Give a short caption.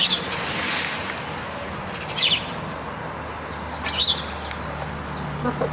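Hens feeding.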